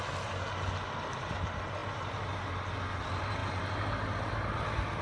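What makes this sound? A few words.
truck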